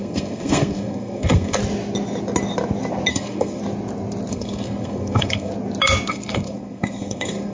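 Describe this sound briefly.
Raw lamb chops being handled in a bowl of kiwi marinade: scattered clicks and knocks of the bowl and utensils.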